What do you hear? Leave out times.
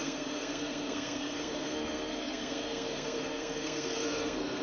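Electric woodworking machine running with a steady hum.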